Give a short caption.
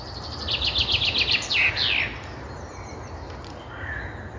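Songbirds singing.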